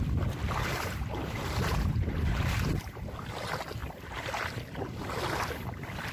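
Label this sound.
footsteps in water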